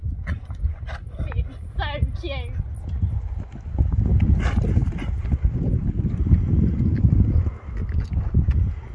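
A horse's hooves on a sand arena as it canters, dull thudding hoofbeats that grow louder from about three and a half seconds in.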